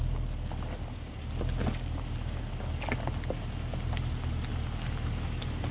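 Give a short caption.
Range Rover Sport SUV crawling slowly down a rocky trail and past close by: its engine runs low and steady while the tyres crunch, click and knock over loose rocks and gravel.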